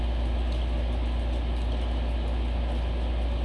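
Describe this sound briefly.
Steady low mechanical hum with an even background hiss, unchanging throughout.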